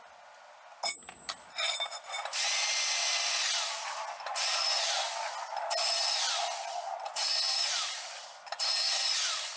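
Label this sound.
power drill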